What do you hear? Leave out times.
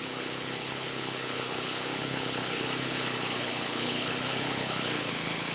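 Dyson V11 Outsize cordless stick vacuum running on carpet: a steady rush of air with a high motor whine above it.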